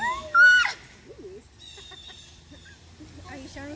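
A girl's short, high-pitched squeal, swooping up and down in pitch, in the first second, followed by faint children's voices near the end.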